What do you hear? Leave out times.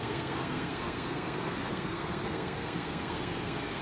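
Steady rushing outdoor roar with a fluctuating low rumble: the Big Sioux River falls heard across the park, with wind buffeting the microphone.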